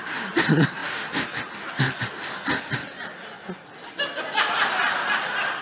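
Audience laughing: scattered chuckles at first, then a fuller swell of laughter about four and a half seconds in.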